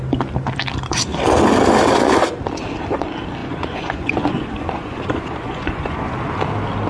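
Close-miked eating of raw octopus: wet, sticky chewing clicks and smacks, with a loud slurp lasting about a second near the start as a tentacle is sucked in.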